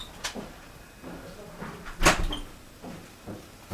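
A single loud thump a little over two seconds in, with a few softer knocks before it.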